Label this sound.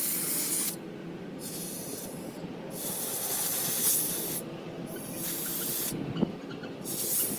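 air blow gun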